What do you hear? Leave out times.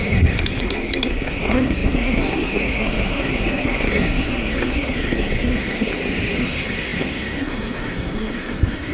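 Mountain bike descending a rough dirt trail, heard from a helmet-mounted camera: wind rushing over the microphone and the rumble and rattle of tyres and frame on the ground.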